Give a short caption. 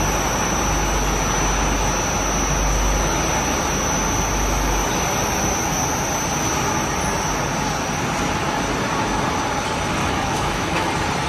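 Steady machinery noise from a running continuous carbonization furnace line, with blowers and motors running and a faint high whine.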